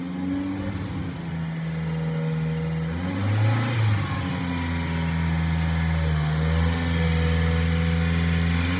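Subaru Sambar kei truck's small 660 cc four-cylinder engine idling, revved up briefly about three seconds in and again at the very end.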